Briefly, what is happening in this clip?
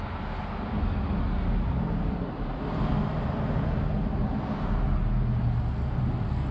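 Steady motor-vehicle noise: a low engine hum with traffic rumble.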